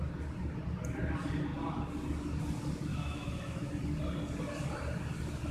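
Steady low rumble and hum of background workshop machinery, with a faint click about a second in.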